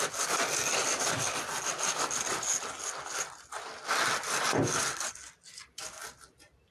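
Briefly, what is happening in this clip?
Wooden screed board being sawed back and forth across wet concrete, a rough scraping in short separate strokes.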